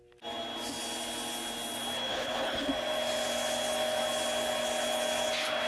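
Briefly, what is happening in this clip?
Mini lathe motor running with a steady whine while sandpaper rubs against the spinning wood-and-epoxy ring blank, a continuous sanding hiss.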